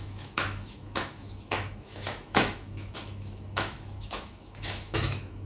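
A tarot deck being shuffled by hand: short crisp card slaps and rustles, about two a second, the loudest near the end.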